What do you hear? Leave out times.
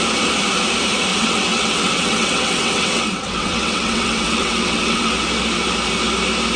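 Countertop blender motor running steadily at speed, blending a thick purée in its glass jar.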